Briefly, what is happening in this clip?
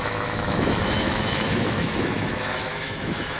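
Firefighting helicopter with a water bucket slung beneath it flying in and passing low overhead.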